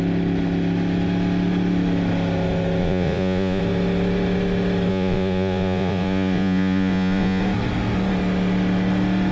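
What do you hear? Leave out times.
Yamaha MT-10's crossplane inline-four engine running under way, mostly at steady revs.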